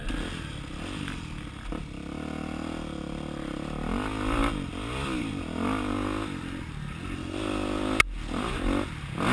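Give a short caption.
Yamaha dirt bike engine running on a woods trail, the revs rising and falling again and again with the throttle.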